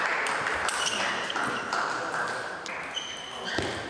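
Table tennis rally: a celluloid-type ball clicking sharply off the rackets and the table in turn, each click roughly a second apart, over a steady background hiss.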